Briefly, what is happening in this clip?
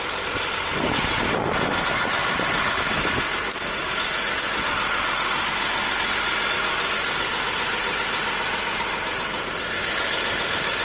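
Heavy diesel equipment idling steadily nearby.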